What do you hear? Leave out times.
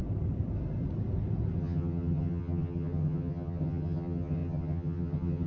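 Interior of a KTM Class 83 Hyundai Precision electric multiple unit running along the line: a steady, loud, low rumble from the wheels and running gear.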